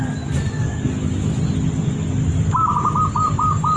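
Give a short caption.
Zebra dove (perkutut) cooing: short bursts of rapid staccato notes, repeated again and again.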